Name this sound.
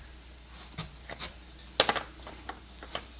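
plastic toys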